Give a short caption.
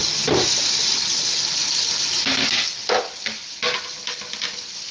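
Stainless pot of beef and water coming to the boil on a gas burner: a steady hiss with bubbling.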